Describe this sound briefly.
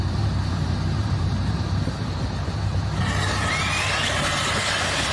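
Steady low hum of the crawler drill rig's and portable air compressor's engines idling.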